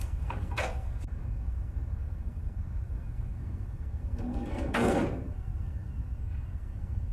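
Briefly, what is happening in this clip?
A few short knocks and thuds like a door or cupboard being shut, over a steady low hum.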